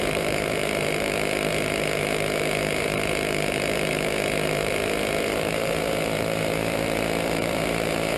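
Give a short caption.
Winged champ kart's small engine running hard at racing speed, heard close up from onboard the kart. A steady, buzzing engine note that wavers a little with the throttle.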